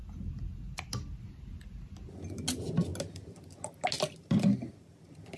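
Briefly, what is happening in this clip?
A plastic spoon stirring Elmer's white glue and borax activator in a glass bowl as the mixture starts to thicken into slime.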